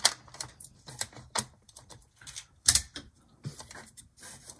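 A string of irregular plastic clicks and light knocks as an HO-scale model locomotive chassis is handled and set onto the track rails, the loudest about three seconds in.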